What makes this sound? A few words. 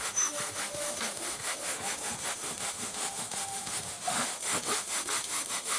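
baren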